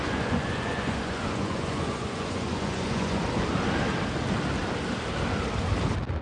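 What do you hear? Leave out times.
Strong gale buffeting the microphone: a loud, continuous rush of wind noise.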